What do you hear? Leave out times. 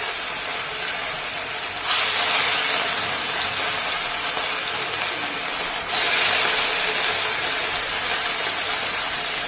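Rohu fish pieces frying in smoking-hot oil in a kadhai, with a steady sizzle. The sizzle jumps louder each time another piece is slid in.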